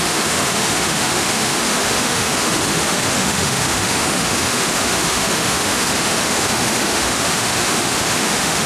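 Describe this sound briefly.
Steady, even hiss with no birdsong heard.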